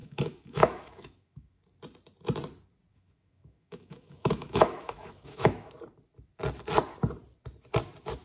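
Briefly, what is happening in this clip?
Chef's knife chopping a peeled onion on a cutting board: bursts of several quick knife strokes that hit the board, with short pauses between bursts.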